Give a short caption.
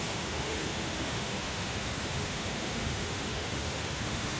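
Steady rushing of water falling over a stepped concrete fountain cascade into a pool.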